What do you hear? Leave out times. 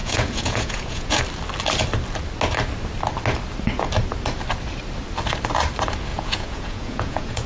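Thin wooden stick poking and scraping through gritty potting soil, a faint run of irregular scratchy crackles as the substrate is loosened around a Japanese maple seedling's roots to lift it out.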